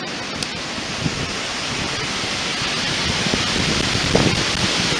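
Strong storm wind rushing through the leaves of a forest canopy, swelling louder toward the end, with a few low buffets of wind on the microphone about four seconds in.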